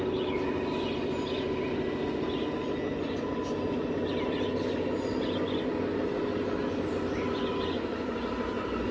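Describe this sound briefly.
Radio-controlled FAW model dump truck running: a steady electric motor and gear hum with a whine, with small birds chirping.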